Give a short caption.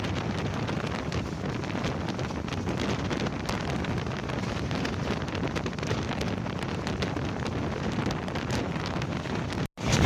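Wind rushing over the microphone with the steady rumble of a passenger train running, heard from the coach's open doorway.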